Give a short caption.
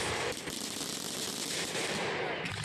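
Aerial fireworks barrage: many shells bursting in rapid, overlapping bangs with crackle between them.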